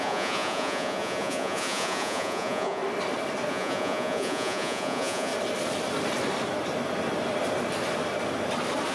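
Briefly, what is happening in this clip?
Battered chicken pakora deep-frying in a kadai of hot oil, a steady loud sizzle.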